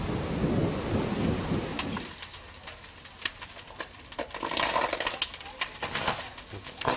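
Deep rumbling thunder that cuts off abruptly under two and a half seconds in, followed by the sharp crackling and popping of a house fire burning.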